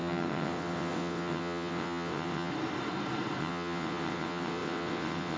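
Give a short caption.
Steady drone of a four-engined Boeing 747's jet engines and rushing airflow, heard inside the passenger cabin during the descent on approach to landing.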